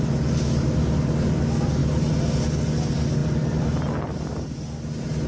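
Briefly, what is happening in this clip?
Ferry boat's engine running with a steady drone, with wind on the microphone.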